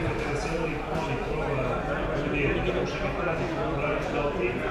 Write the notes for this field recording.
hearing to political propaganda while eating fishes, (not)understanding is not so minor part of tasteful pleasure of eating at this public gathering, project ”silent spaces”